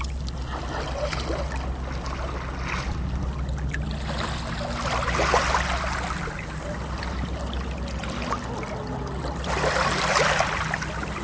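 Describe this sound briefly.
Water rushing and splashing in uneven swells over a steady low rumble, the sound of a boat moving through water.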